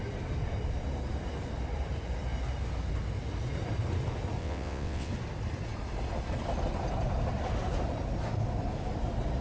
Blakiston Crossing - Blakiston Freight Train
Freight Train from Adelaide, South Australia heading to Melbourne, Victoria. This particular train was about 1,300 metres long.
Recorded with two Schoeps CCM4Lg in ORTF configuration inside a Schoeps/Rycote stereo blimp directly into a Sound Devices 702 recorder.
Recorded at 20:30 on 19 March 2010